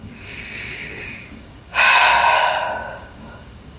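A woman's breathing during the Pilates Hundred, paced as five-count inhales and five-count exhales: a soft breath in, then a strong breath out about two seconds in that starts suddenly and fades.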